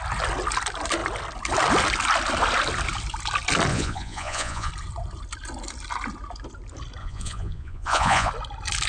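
Water splashing and trickling at the side of a small fishing boat with its engine off, with a few louder splashes.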